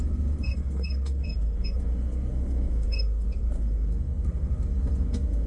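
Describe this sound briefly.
Isuzu Crosswind on the move: a steady low rumble of engine and road noise, with small clusters of short high-pitched chirps now and then.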